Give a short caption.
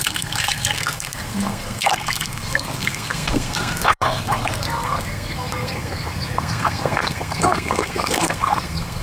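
Water splashing and trickling as a whole raw plucked chicken is rinsed and handled in a plastic basin.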